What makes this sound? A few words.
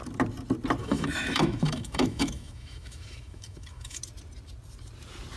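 headlight switch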